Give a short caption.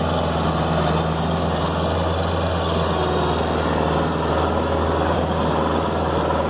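Thomas T-173S skid steer loader's engine running steadily while the loader bucket is worked and the machine drives and turns on grass.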